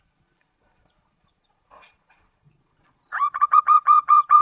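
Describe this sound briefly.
Female zebra dove calling.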